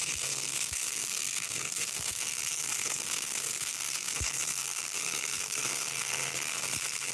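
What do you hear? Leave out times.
MIG welding arc crackling and sizzling steadily as a continuous bead is laid on steel, with a steady electrical hum beneath.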